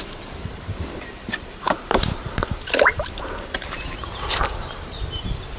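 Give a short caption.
Scattered sharp clicks and taps of a knife working on small fish on a wooden board, with light handling knocks.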